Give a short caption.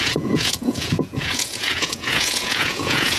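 A stone hand roller rocked back and forth on a flat stone batán, crushing dried sprouted maize (guiñapo) into meal: repeated strokes of crunching, crackling grain and stone scraping on stone.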